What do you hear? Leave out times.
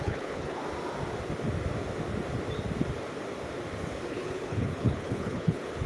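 Steady background hiss with scattered short, low bumps and rustles from movement close to the microphone.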